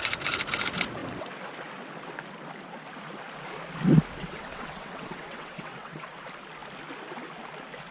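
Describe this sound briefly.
Open lakeshore ambience: a steady soft hiss of wind and lapping water.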